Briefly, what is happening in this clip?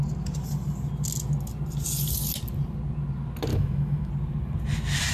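Handling noises at a cutting setup over a steady low background hum.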